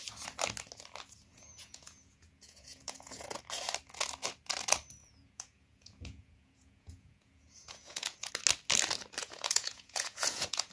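Plastic trading card pack wrappers crinkling and tearing as the packs are handled and opened, in two spells: one from the start to about four and a half seconds in, another from about seven and a half to ten and a half seconds in.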